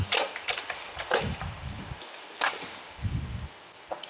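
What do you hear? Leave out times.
Hand work on an AC compressor and its refrigerant hose manifold in a truck's engine bay: a few sharp metallic clicks and knocks over dull low thumps as the stubborn manifold is pushed and wiggled to seat it on the back of the compressor.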